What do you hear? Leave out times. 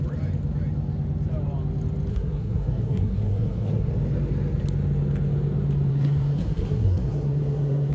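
A car engine idling steadily, a low even drone that holds its pitch throughout.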